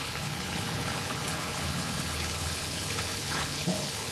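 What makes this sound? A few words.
frying oil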